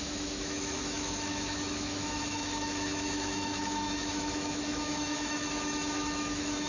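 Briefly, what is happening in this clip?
Woodtron W3618 CNC overhead router running and machining a board on its vacuum table: a steady mechanical hum with one constant low tone, and higher tones that come and go as the head moves.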